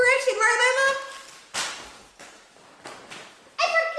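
A young person's voice for about the first second, held and gliding in pitch, then a few seconds of soft rustling as an apron is unfolded and shaken out.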